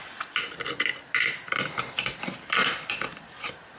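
Scattered small metallic clicks and taps as a brass lock cylinder is handled in a wooden pinning tray and a Phillips screwdriver is fitted to the screws on its back, with a quick cluster of clicks a little under three seconds in.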